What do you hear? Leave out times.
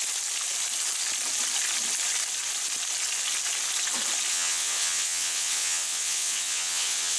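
Fugu (pufferfish) karaage pieces deep-frying in a pan of hot oil: a steady, dense sizzle of bubbling oil.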